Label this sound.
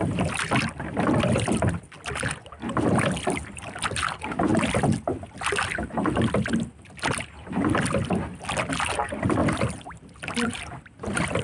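water lapping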